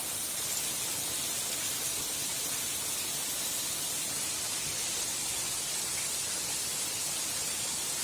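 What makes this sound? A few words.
rain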